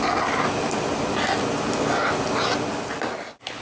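A knife swirling through brownie batter and cream cheese in a baking pan: a few soft, squishy strokes with light scrapes of the blade, then a single click near the end.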